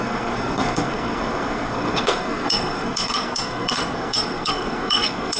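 A bowl being tapped against a steel strainer again and again, giving sharp ringing clinks, as soaked poha is knocked out of it to drain. There are two light clinks about a second in, then a quick run of about a dozen from about two seconds in.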